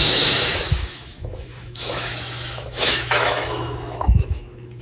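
A person breathing close to the microphone: a few loud, hissy breaths.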